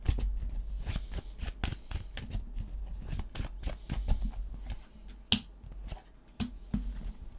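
A deck of Lenormand cards being shuffled by hand, overhand, in a quick, continuous run of card clicks and slaps. It thins out to a few sharp, separate clicks in the last two seconds as the shuffle slows.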